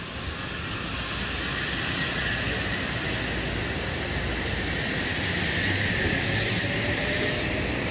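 Electric multiple unit train (Metro-North M8 type) rolling slowly into the platform at close range: a steady rush of wheels on rail that grows a little louder, with a faint rising whine as it slows to a stop.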